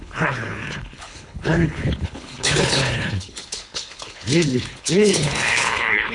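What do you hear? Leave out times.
Small dog giving several short, arched barks and growls as it lunges at a dangled shoe, with scuffling and rustling throughout.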